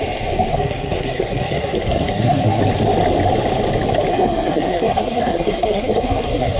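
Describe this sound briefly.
Steady, muffled underwater noise picked up by a camera below the surface: an even rushing hiss with a fine crackle through it.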